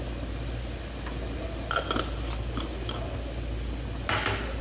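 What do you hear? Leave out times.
Pot of broth with minced pork at a rolling boil, bubbling steadily.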